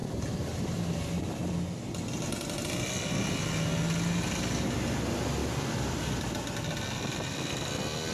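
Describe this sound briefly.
Small motorbike engines running steadily in city traffic, with the noise of other passing vehicles.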